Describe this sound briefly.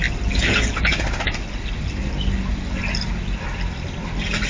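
Water trickling steadily from a bird bath fountain's upper bowl into its basin, with a few brief splashes from a bird bathing in the basin.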